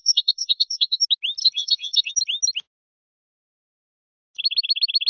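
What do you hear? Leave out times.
European goldfinch singing.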